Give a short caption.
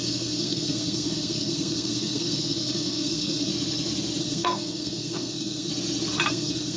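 A steady background hum with a few sharp metallic clinks.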